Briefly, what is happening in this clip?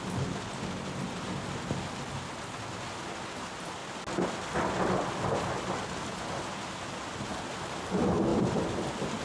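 Steady heavy rain with low rumbles of thunder.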